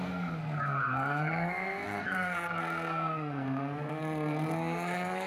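Rally hatchback's engine revving hard, its pitch rising and falling several times as the car is thrown through tight turns. The tyres squeal briefly about half a second in, again around one and a half to two and a half seconds in, and once more near the end.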